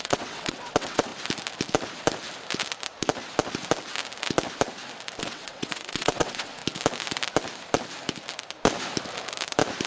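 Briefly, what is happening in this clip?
Z39 consumer fireworks cake firing shot after shot.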